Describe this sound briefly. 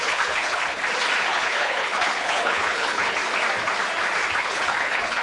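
Live audience applauding steadily, a dense patter of many hands clapping in response to a punchline.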